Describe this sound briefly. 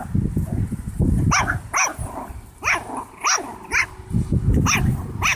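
Italian Greyhound puppy barking in short, high yaps, many in quick runs, in play.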